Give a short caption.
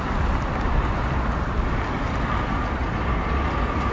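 2005 BMW 745Li's 4.4-litre V8 on the move: steady engine and road noise with a low rumble.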